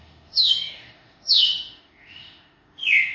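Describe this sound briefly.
Red-cowled cardinal (galo-de-campina) singing.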